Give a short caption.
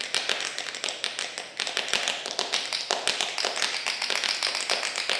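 Tap dancing: tap shoes striking a stage floor in fast, dense runs of taps.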